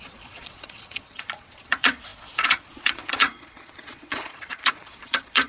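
Sharp metallic clicks and taps at irregular intervals, starting about one and a half seconds in: multi-tool pliers and small steel hardware knocking on a nut on a battery switch's threaded stud as it is tightened.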